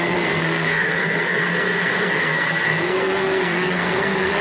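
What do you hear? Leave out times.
Dirt-track modified race car's V8 engine heard from inside the cockpit, running hard at race speed.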